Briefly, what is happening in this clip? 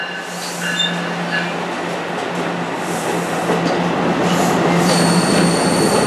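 NJ Transit Multilevel double-deck coaches rolling past close by, wheels clattering over rail joints with brief high-pitched wheel squeals, the noise building.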